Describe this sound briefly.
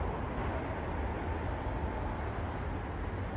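Steady rumble of jet aircraft noise across an airfield.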